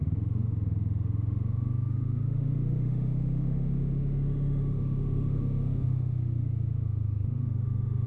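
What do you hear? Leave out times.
Yamaha R3's parallel-twin engine running while the bike is ridden.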